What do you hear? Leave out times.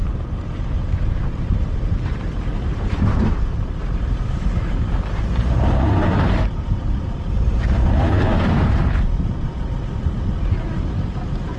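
Mercedes Sprinter 4x4 van's engine pulling a loaded trailer up a rough dirt slope, a low rumble with tyre-and-gravel noise that swells several times.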